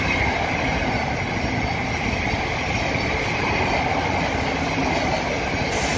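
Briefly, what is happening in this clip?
Electric multiple-unit trains running through the station.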